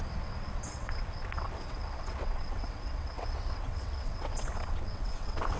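Footsteps crunching on gravel at an irregular pace, over a steady high-pitched insect buzz and a low rumble.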